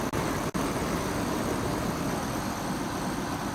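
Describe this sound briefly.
Outdoor central air conditioner condensing units running, a steady whooshing rush from the condenser fan and compressor.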